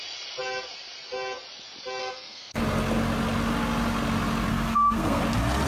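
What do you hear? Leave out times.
Engine of a Moffett truck-mounted forklift running.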